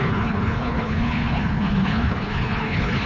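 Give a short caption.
Rally car engine under hard acceleration on a special stage, its pitch climbing through each gear and dropping back at the shifts.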